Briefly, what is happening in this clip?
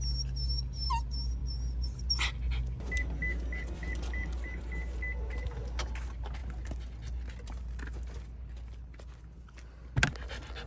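Shiba Inu panting steadily with its tongue out, over a steady low hum.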